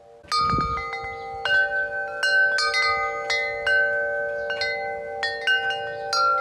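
Chimes ringing: bright tones struck at irregular moments over a steady held tone, coming in suddenly about half a second in with a brief low thump.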